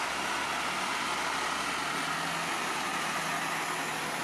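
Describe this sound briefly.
Steady rushing noise of traffic driving through a flooded street, mixed with the flow of floodwater running over the road and sidewalk.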